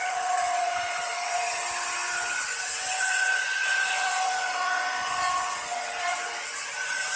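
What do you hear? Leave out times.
Electric wood router running at full speed, its bit cutting a design into a wooden board: a steady high whine that wavers slightly in pitch as the bit takes the cut, over a hiss of cutting.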